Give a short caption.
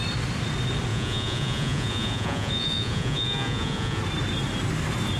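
Steady street traffic noise.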